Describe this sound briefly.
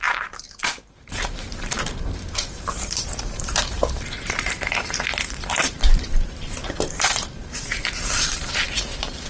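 Close-miked eating sounds of a person chewing and biting soy-sauce-marinated raw lobster and salmon roe with rice: wet, sticky chewing with sharp crackling clicks.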